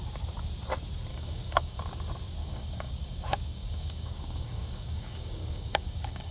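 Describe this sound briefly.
Steady high-pitched insect chorus, with scattered short clicks and taps throughout.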